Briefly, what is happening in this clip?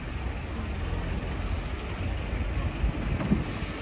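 Steady road-traffic rumble from passing vehicles.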